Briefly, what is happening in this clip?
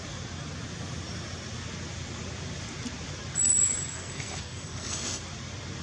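Steady low outdoor background rumble.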